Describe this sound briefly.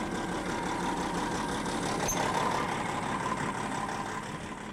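Caterpillar D8R bulldozer's diesel engine running close by, steady throughout.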